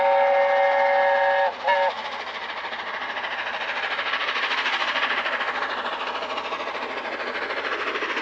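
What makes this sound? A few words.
steam locomotive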